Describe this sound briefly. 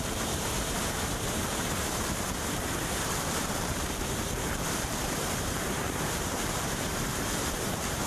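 Heavy wind rushing over the microphone of a motorcycle riding at speed. The Yamaha FZ1's inline-four engine note is faintly heard underneath, rising and falling a little with the throttle.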